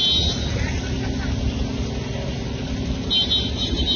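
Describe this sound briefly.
Steady rush of heavy rain and traffic on a flooded street, with vehicles moving through standing water.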